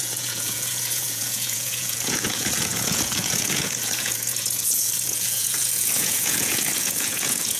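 Flour-coated chicken breasts sizzling in hot oil in a pan as they are laid in one after another to brown: a steady hiss with fine crackles.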